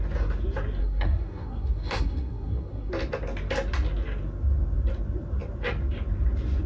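Scattered, irregular light clicks and taps of hand work on a plywood panel: a metal hinge and screws being handled and positioned, and a cordless drill picked up, without the drill motor running. The clicks sit over a low steady hum.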